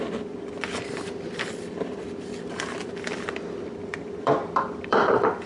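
Plastic bag of powdered sugar crinkling and rustling as it is tipped into a stand mixer's steel bowl, with a few louder taps and rustles in the last second and a half.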